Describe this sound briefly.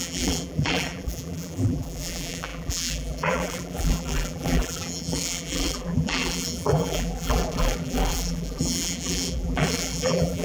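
A long thin wooden rolling pin rolling out a round of dough on a tabletop, with irregular light knocks and rubbing as the pin goes back and forth.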